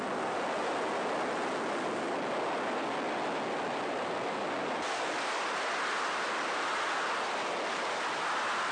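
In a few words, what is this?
wind noise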